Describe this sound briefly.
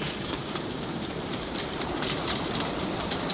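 Passenger carriages of a 10¼-inch gauge miniature railway rolling past, a steady rumble of wheels on the rails with scattered sharp clicks.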